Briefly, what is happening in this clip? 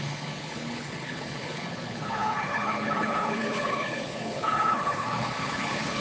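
Steady traffic hum heard from inside a car in a jam.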